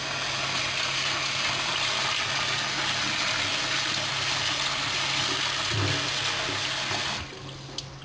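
Kitchen tap running into an enamel pot of soaked rice, the stream splashing as the grains are stirred and rinsed. The water shuts off about seven seconds in.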